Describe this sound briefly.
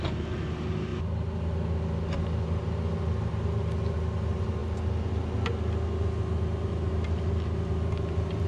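Cat 304 mini excavator's diesel engine running steadily under hydraulic load while the bucket digs a trench through soil and roots.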